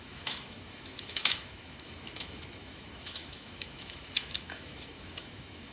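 Scattered light clicks and taps, irregular and about one a second, over a low steady room hum.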